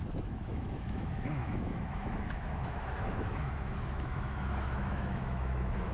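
A motor vehicle's engine running steadily as a low hum, which grows stronger from about two seconds in.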